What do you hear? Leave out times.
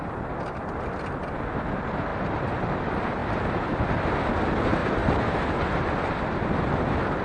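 Steady rush of wind and road noise from a Nissan March driving along a dirt road, picked up by a camera mounted on the car's door.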